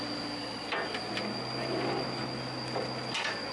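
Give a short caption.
Kobelco mini excavator's engine running steadily.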